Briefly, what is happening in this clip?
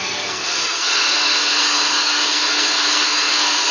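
Benchtop table saw running and ripping hardwood strips into thin molding: a steady whine with many tones over the noise of the blade cutting wood.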